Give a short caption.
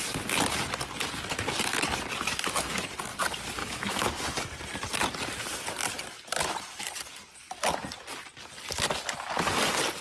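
A knife cutting through cabbage stalks and leaves.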